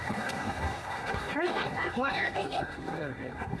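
Water splashing from a child's swimming strokes in shallow lake water, fading after about a second and a half, when voices take over.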